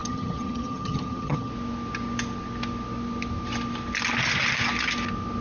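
A kitchen utensil working a soft, runny banana-oatmeal batter. There are a few light clicks, then about a second of scraping a little after four seconds in, over a faint steady hum.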